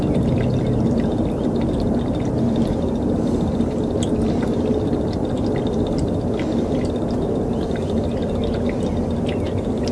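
Diesel fuel draining from the bottom drain of a semi truck's primary fuel filter into a catch jug: a steady pouring trickle over a steady low hum.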